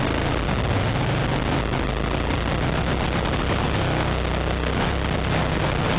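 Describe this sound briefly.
Kawasaki Brute Force 750 ATV's V-twin engine with a Muzzy exhaust, running loud and steady while riding along a trail, its low note wavering a little with the throttle.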